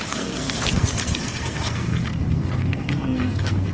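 Outdoor crowd ambience: faint voices of onlookers murmuring, with scattered light clicks and scuffs.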